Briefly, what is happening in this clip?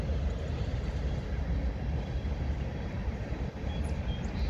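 Freight train of tank cars rolling slowly along the track, a steady low rumble.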